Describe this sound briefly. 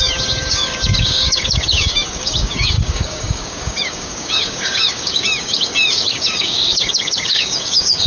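Many small birds chirping and twittering in overlapping bursts, over a low irregular rumble.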